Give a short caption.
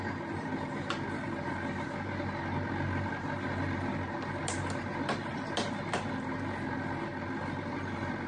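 Steady machine hum made of several fixed tones, with a scattering of short sharp clicks and knocks over it.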